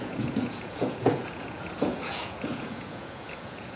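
Handling sounds as hands press an off-road UTV tyre down over wooden blocks to break its bead away from a beadlock rim: a few soft, scattered knocks and rubs in the first few seconds.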